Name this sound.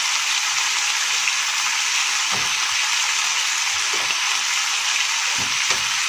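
frying chicken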